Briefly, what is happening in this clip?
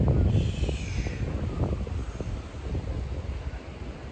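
Wind buffeting the microphone.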